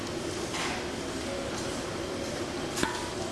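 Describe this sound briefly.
Marinated pork being dredged by a gloved hand in a stainless-steel bowl of flour.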